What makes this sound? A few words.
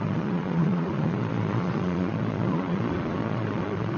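motor hum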